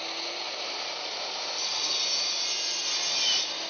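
Makita miter saw running at full speed with a fine-tooth aluminium-cutting blade. About two seconds in, the blade bites into an aluminium profile and a harsh, high-pitched cutting noise rises for about two seconds, peaking just before it stops, with the motor still running.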